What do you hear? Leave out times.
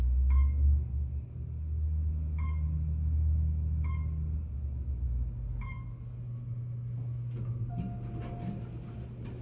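Otis Elevonic 411 traction elevator.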